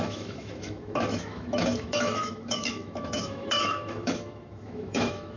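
A spoon stirring tamarind water into the tomato and spice base in a stainless steel pot, clinking and scraping against the pot's sides in a series of sharp, irregular strikes, one or two a second.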